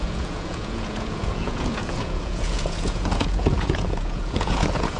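Vehicle engine running under wind buffeting the microphone, with a flurry of knocks and rattles in the middle.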